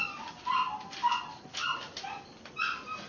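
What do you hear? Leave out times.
A dog barking repeatedly.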